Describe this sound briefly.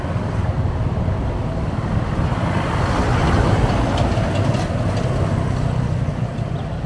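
Road traffic heard from a moving vehicle, with a steady low rumble of engines and road noise.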